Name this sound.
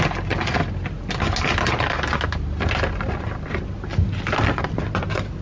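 plastic pouch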